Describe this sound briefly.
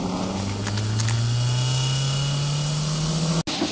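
Car engine running.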